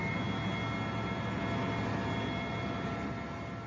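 Helicopter engine and rotor noise heard from inside the cabin: a loud, steady low rumble with a high turbine whine on top, beginning to fade at the very end.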